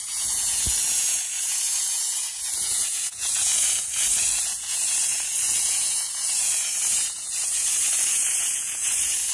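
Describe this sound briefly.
Compressed-air spray gun hissing steadily as it sprays a black textured coating, with a few brief dips in the hiss.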